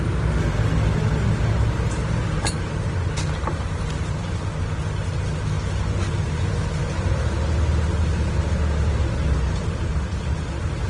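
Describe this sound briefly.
A steady low rumble throughout.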